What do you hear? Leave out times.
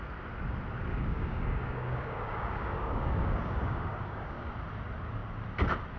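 A car passing on the road.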